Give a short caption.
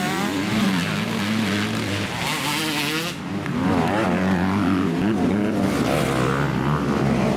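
Several 250 cc dirt bike engines racing, their pitch repeatedly climbing and dropping as riders open and close the throttle, with more than one bike heard at once.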